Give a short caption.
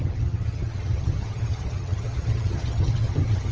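Steady rain falling, heard as an even hiss.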